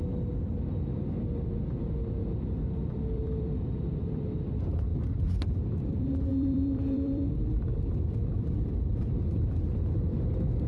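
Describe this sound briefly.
Cabin noise of a jet airliner on the runway: a steady engine and rolling rumble with a faint engine whine.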